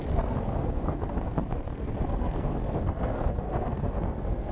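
Motorcycle riding along at a steady pace: the engine runs steadily under a dense rumble of wind on the microphone.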